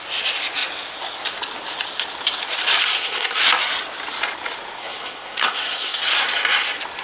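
A sheet of TANT origami paper rustling and crinkling as it is unfolded, smoothed flat and folded along its creases by hand, with a scatter of short sharp clicks, the loudest about three and five and a half seconds in.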